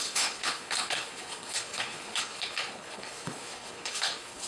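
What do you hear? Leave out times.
Irregular small clicks and clinks of plastic and metal RC parts being handled as a drive shaft is fitted to the front end of a Traxxas Summit RC truck.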